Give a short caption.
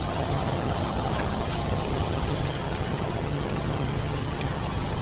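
Sparrows and California quail feeding on birdseed on concrete.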